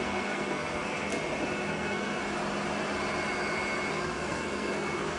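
Steady mechanical hum with hiss, unchanging throughout.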